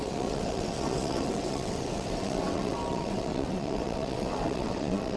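Shinkansen train rolling slowly along the platform as it arrives, a steady rumble of wheels and running gear with a low hum.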